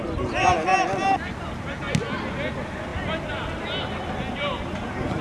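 Players and spectators shouting and calling out around a football pitch, the voices loudest about half a second in, with one sharp knock of a football being kicked about two seconds in.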